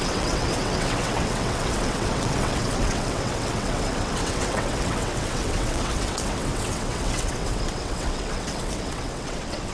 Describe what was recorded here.
wind blowing on trees and branches moving, Foros de Montargil, mono, rode ntg3, foster fr2 le